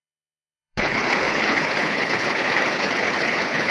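Steady rain falling on a tiled roof and gutter, starting suddenly about a second in after silence.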